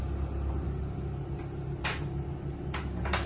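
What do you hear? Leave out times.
Shopping mall atrium ambience: a steady low hum.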